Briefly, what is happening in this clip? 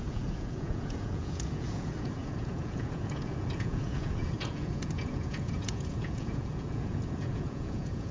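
Wood fire burning on a fireplace grate.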